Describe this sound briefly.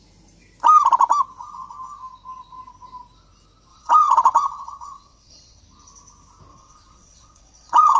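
Zebra dove (perkutut) cooing.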